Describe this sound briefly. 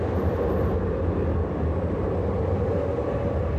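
A tram running past on its rails.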